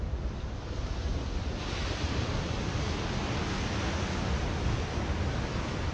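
Sea waves breaking and washing over rocks, the hiss of surf swelling about one and a half seconds in, with wind buffeting the microphone as a steady low rumble.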